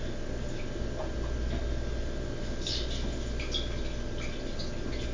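A halved citrus fruit squeezed by hand over a glass: short, wet squelches and juice dripping into the glass, over a steady low hum.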